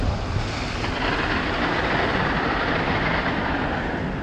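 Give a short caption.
Small waves washing up on a sandy shore, swelling and fading several times, with wind rumbling on the microphone.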